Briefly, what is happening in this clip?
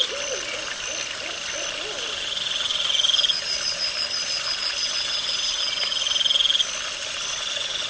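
Night woodland chorus.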